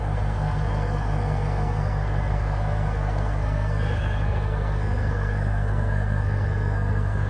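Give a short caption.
Massey Ferguson TO35 tractor engine running steadily at low revs as the tractor drives slowly over packed snow, a loud, even drone.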